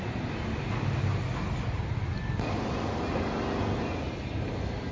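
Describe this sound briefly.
Road traffic.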